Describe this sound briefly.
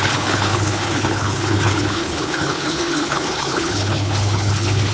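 Water gushing from a hose into a steel bucket, splashing and churning as the bucket fills.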